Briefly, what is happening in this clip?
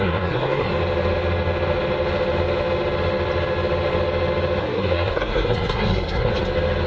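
Bobcat 2410 loader's engine running steadily at road speed, heard from the operator's seat.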